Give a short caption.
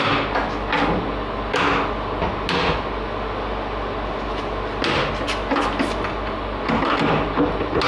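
Wooden kitchen cabinet doors being hung on upper cabinets and shut against the frames.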